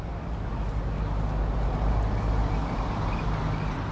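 A small shuttle bus's engine running as it drives past, a low hum that swells toward the middle and eases off near the end.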